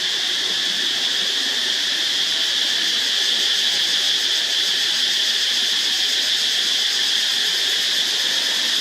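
Steady, high-pitched buzzing chorus of insects that keeps on without a break.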